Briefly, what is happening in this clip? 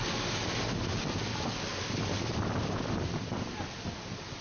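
Track bikes riding past on the wooden velodrome boards: a continuous rumbling whoosh of tyres on wood that swells as riders and a bunch go by, echoing in a large hall. Voices call out briefly a few times.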